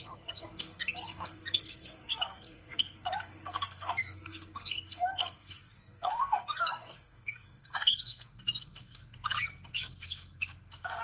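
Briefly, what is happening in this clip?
Baby capuchin monkey chirping and squeaking: a rapid, continuous run of short high calls that glide up and down in pitch. These are its greeting calls to its returning owner.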